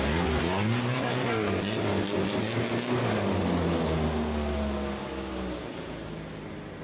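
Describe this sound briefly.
Lada Niva's four-cylinder engine driving off-road.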